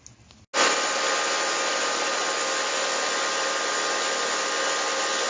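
A power tool running steadily with a hissing whir, used to unbolt the lower unit of an Evinrude 60 HP outboard; it starts abruptly about a second in and stops near the end.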